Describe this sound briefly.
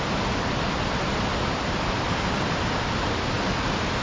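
Steady rush of white-water river rapids tumbling over bedrock.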